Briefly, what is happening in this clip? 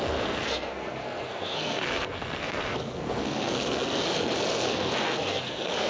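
Wind rushing over the microphone of a camera carried in flight, an uneven roar that swells and eases in gusts.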